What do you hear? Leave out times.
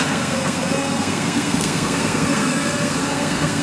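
JCB backhoe loader's diesel engine running steadily under load while the backhoe digs and loads soil.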